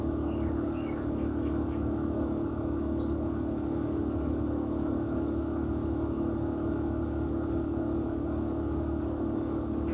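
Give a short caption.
Steady low hum of room tone.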